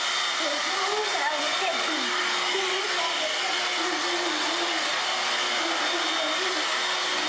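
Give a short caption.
Corded upright vacuum cleaner running steadily, with a child's voice singing along over the motor in a wavering line.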